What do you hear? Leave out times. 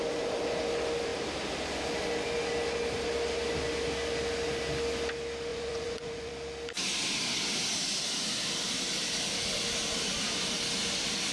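Running noise of a moving train heard from an open carriage window: a steady rumble with a low hum and a held tone.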